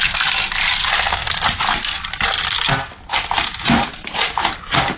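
Plastic toy guns being handled and shifted about in a cardboard box: rustling and scraping, then a string of separate plastic clicks and knocks in the last two seconds or so.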